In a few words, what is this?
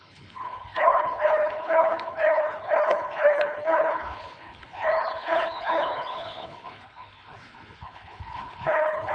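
dog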